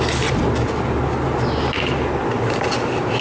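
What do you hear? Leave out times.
Paper booklets and card sleeves from a phone box being handled and shuffled: light rustles and small scattered clicks.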